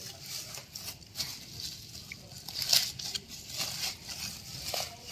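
Plastic packing film and tape crinkling and crackling as hands pull and peel it off a cardboard box, in short scattered rustles, the loudest about three seconds in.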